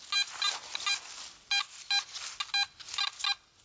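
Metal detector giving a series of short, broken beeps as its search coil is swept back and forth over a buried target, a scratchy, choppy signal.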